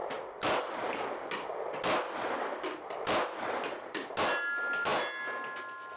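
Canik sfxRIVAL 9mm competition pistol fired five times, the shots about a second or more apart. The last two hit a steel target, which rings on after them and fades over a couple of seconds.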